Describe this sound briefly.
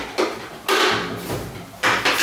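Hard plastic knocks and clunks as a sewing machine's hinged top lid is shut and its hard plastic cover is lowered and fitted over the machine.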